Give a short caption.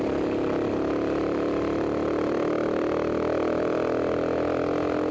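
Racing kart engine at race speed, heard close from on board. The pitch climbs steadily along the straights and drops off several times where the throttle comes off for corners.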